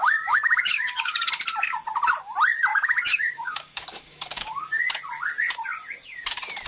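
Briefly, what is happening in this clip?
Caged white-rumped shama (Bornean 'murai borneo') singing loudly in quick, varied whistled phrases mixed with harsh rattling 'kretekan' chatter.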